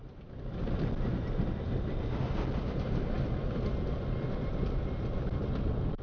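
Single-cylinder trail motorcycle engine pulling hard along a rutted woodland track, getting louder about half a second in. The bike rattles and jolts over the ruts.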